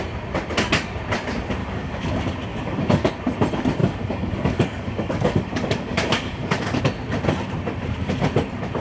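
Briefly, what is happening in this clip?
Train running along the track: a continuous rumble of wheels on rail, with many sharp, irregular clicks and clacks as the wheels pass over rail joints.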